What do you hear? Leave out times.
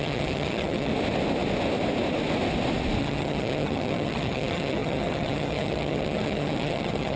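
Steady rush of airflow over the microphone of an RC FPV airplane's onboard camera in flight, loud and unbroken.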